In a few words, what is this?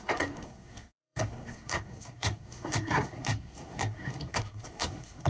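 card holder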